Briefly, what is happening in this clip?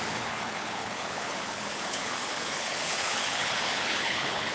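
Road traffic: cars passing along a busy road.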